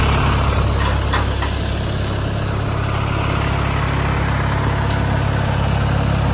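John Deere 2040 tractor's diesel engine running steadily at low speed as the tractor pulls slowly away with a trailer in tow.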